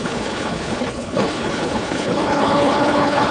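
Power recliner's electric motor running faintly as the home theater seat reclines, a steady hum that sets in about two-thirds of the way in.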